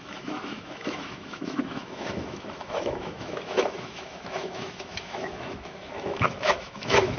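Cow eating chopped feed from a metal bowl: irregular crunching and chewing, with the muzzle rubbing and scraping against the bowl. A few louder thumps come toward the end.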